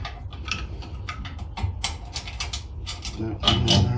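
Light, irregular clicks and taps of small mounting hardware (bolts, flat washers and lock washers) being handled and fitted by hand as a gas regulator is held against a generator frame.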